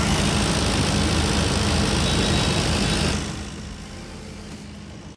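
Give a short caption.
Busy street noise dominated by an engine running steadily at idle, with a constant low hum.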